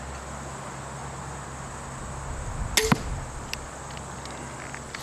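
80 lb crossbow pistol firing a bolt: a sharp snap of the string release about three seconds in, followed a split second later by a second knock as the bolt strikes the target.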